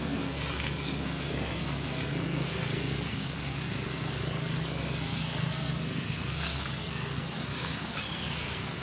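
Steady outdoor background with a continuous low, engine-like rumble, like a motor vehicle running close by, under a high drone that dips and swells about every second and a half.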